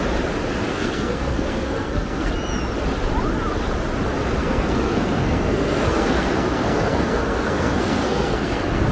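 Surf washing onto a sandy beach: a steady, even rush of waves.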